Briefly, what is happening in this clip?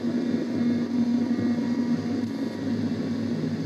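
Zenith Trans-Oceanic Royal D7000Y transistor radio tuned across the AM broadcast band, its speaker giving steady static with a low buzzing hum: interference from a powerline internet adapter swamping the band.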